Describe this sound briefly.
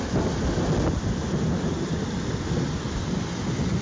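Loud, steady roar of muddy floodwater rushing through a rocky desert wadi.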